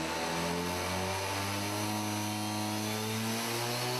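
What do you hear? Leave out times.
Mazda RX-3's rotary engine under load on a chassis dyno.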